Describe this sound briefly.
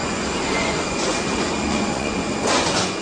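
Steady vehicle running noise.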